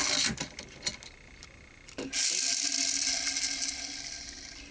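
Pull-back friction motor of a small Lego toy truck whirring. There is a short whir at the start, then a longer whir with a steady hum begins about two seconds in and fades as the spring runs down.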